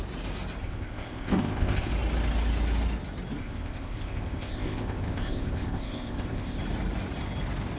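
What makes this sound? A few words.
engine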